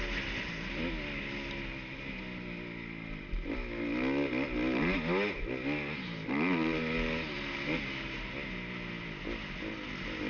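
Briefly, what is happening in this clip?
Motocross bike engine revving hard and dropping off again and again as the rider accelerates, shifts and backs off around the track, heard from a helmet-mounted camera with steady wind rush.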